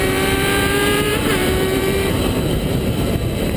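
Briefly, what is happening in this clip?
Suzuki SV650S's 645 cc V-twin engine under track riding, its note climbing with the revs and dropping sharply at each gear change, over steady wind rush.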